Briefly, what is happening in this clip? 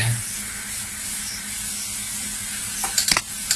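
Computer mouse clicking: about ten sharp single clicks at irregular intervals, over a steady microphone hum and hiss.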